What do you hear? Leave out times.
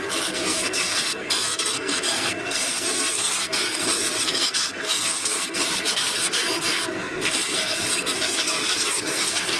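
A turning gouge cutting a spinning wet elm blank on a wood lathe: a continuous shearing, rasping hiss of shavings coming off the wood, over a faint steady hum.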